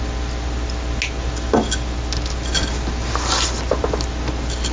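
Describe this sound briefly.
Scattered small metallic clicks and taps of pliers and fine wire being handled on a cutting mat, with a wire spool picked up and set down.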